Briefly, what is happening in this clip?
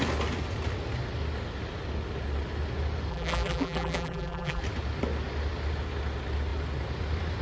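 Semi-truck diesel engine idling.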